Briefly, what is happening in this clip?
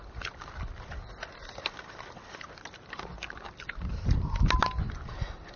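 Dry palm leaves crackling and rustling under hands and bodies as grilled fish is pulled apart, with scattered light clicks and low bumps.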